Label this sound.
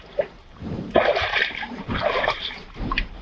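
shovel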